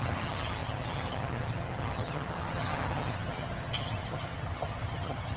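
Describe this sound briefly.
Honey bees buzzing around weeping cherry blossoms as a steady low hum, with faint birds chirping now and then.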